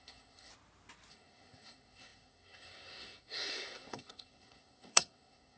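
Screwdriver working a plastic clip on a car's air-intake housing: small scattered clicks and scrapes of plastic, a brief rustle just past halfway, and one sharp click about five seconds in.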